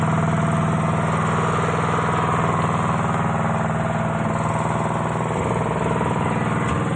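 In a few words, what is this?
engine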